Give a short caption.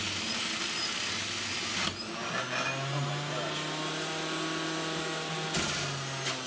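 Breville Juice Fountain Elite 1000-watt centrifugal juicer running, its motor pitch sagging and climbing back again and again as produce is pushed down the feed chute and shredded. Occasional knocks from the pusher and produce in the chute.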